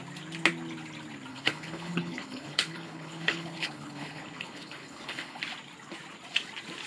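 Water trickling steadily, with sharp clicks and crackles, about one a second, as stiff pinwheel sheets are handled and folded. A faint low wavering hum runs under the first half.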